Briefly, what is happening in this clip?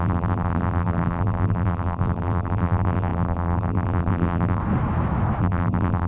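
A car pulls away from a stop.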